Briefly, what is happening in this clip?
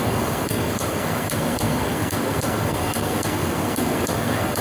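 Small handheld pushbutton switch pressed over and over, each press and release giving a sharp click, so the clicks come in close pairs.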